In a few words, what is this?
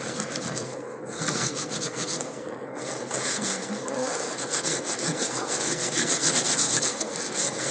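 scrubbing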